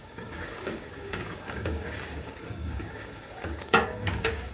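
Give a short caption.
Wooden spoon stirring molokhia leaves in a stainless steel pot of liquid.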